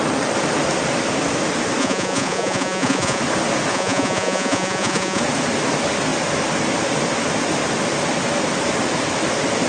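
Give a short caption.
Steady rushing of running water in a rocky stream, even and unchanging.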